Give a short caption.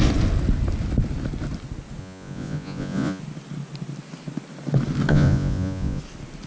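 Handling noise.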